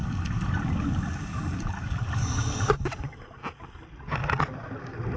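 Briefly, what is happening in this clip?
Scuba breathing heard underwater.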